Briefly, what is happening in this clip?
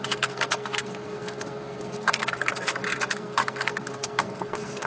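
Wooden cabinet panels and mounting hardware being handled during assembly, played back sped up: rapid, irregular clatters, knocks and scrapes.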